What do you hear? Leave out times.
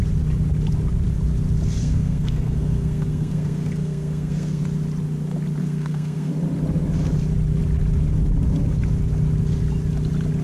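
A boat engine running with a steady drone, mixed with low wind rumble on the microphone that swells and fades. A few faint ticks come now and then.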